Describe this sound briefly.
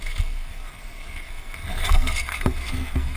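Downhill mountain bike ridden fast over a dirt trail: a steady low rumble of wind on a helmet-mounted camera's microphone, with sharp knocks and clatters as the bike hits roots and bumps, a dozen or so through the run.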